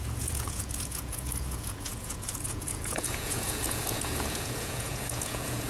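Guinea pig chewing curly kale: quick, irregular crunching and crackling of the leaves between its teeth.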